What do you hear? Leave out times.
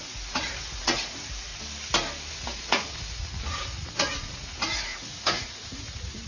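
Beef tenderloin steak bites sizzling in garlic butter on a hot flat-top griddle. A metal spatula scrapes and clacks against the steel plate in irregular strokes as the bites are tossed.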